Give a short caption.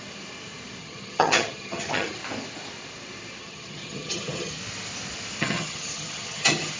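Chopped tomatoes, onions and carrot sizzling in a covered aluminium pan on a gas burner, a steady soft hiss.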